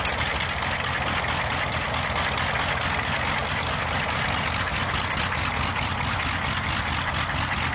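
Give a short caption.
The Bristol Hercules sleeve-valve radial engines of a Bristol Freighter run steadily on the ground, turning the propellers, with no change in pitch.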